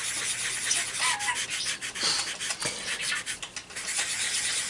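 Cotton pad rubbing soft pastel into drawing paper: a continuous scratchy, papery hiss that swells and dips with each stroke.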